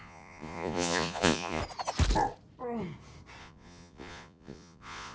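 Thuds and clatter mixed with a man's grunts, then a falling groan and a run of short, ragged gasping breaths, about three a second, from a man who has just been stabbed in the chest with a knife.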